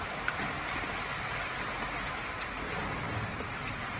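Steady low background hiss with a few faint ticks, and no clear source.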